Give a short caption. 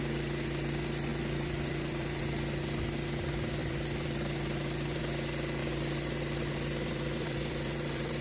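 Pressure washer engine running steadily, with the hiss of a rotary surface cleaner spraying water onto a rubber wet-pour surface.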